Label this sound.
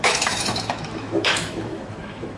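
baseball bat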